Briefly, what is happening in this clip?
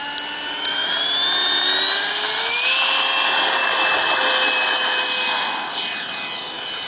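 Electric ducted-fan motor of a Starmax F-5 Tiger RC jet spooling up with a rising whine on the takeoff run.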